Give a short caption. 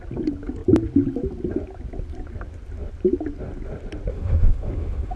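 Muffled underwater noise heard through a submerged camera: low rumble and water movement with scattered clicks.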